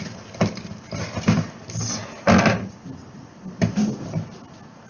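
A plastic mixing stick stirring sticky glue slime in a clear bowl: irregular knocks and clicks of the stick against the bowl, with two longer scraping rasps about two seconds in.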